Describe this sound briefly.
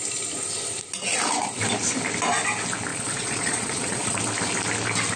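Metal spatula stirring thick vegetable gravy in a metal pan, with scattered clinks and scrapes against the pan over a steady simmering sizzle. The flour and sugar just added are being stirred in to thicken the shukto gravy.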